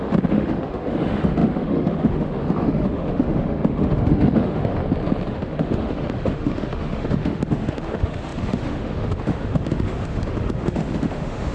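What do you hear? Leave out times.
Many fireworks going off at once: a dense, continuous barrage of bangs and crackling.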